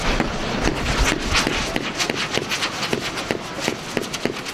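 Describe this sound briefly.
Aerial fireworks going off in quick succession.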